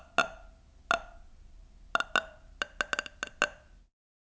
Sound effects > Human sounds and actions
death rattle - sound samples
attempted some "death rattle" sounds. there's some slight background noise, sorry!
horror, horror-fx, horror-effects, rattle, gurgle, death